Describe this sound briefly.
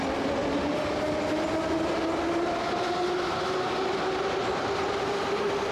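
Moscow Metro train pulling out of the platform and accelerating: a loud rumble of wheels on rail.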